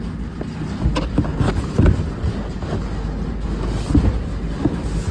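Cardboard Adidas shoe box being handled: soft rubbing with light taps, one sharp knock about two seconds in, and a few smaller knocks after it.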